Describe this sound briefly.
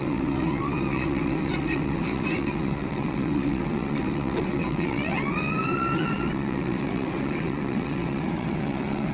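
JCB 3DX backhoe loader's diesel engine running steadily under load as the backhoe bucket digs wet clay.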